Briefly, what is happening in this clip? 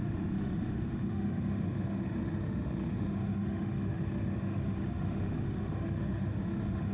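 Pilatus PC-6 Porter's engine and propeller heard inside the cabin, a loud, steady drone in the climb just after take-off.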